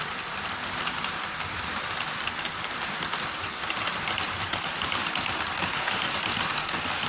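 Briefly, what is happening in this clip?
HO scale model train running on the layout's track.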